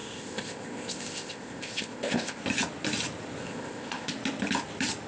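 Steel spoon scooping flour and knocking against a plastic bowl and a steel mixing bowl. After a quiet first couple of seconds come a run of short, sharp taps and clicks, thickest near the end.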